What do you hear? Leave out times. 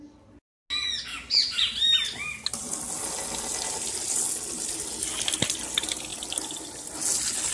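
Water from a garden hose spraying and splashing into an air conditioner's base pan and across its finned coil, a steady rushing hiss that swells and eases as the jet moves.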